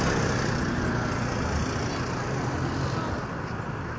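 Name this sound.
ambient noise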